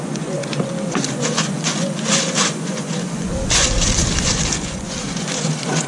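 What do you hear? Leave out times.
Handling and fitting of a unicycle's seat clamp and saddle: scattered small clicks and knocks over a steady hiss.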